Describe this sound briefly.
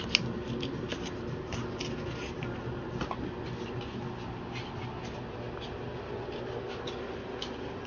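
Cockatoo's beak handling paper dollar bills.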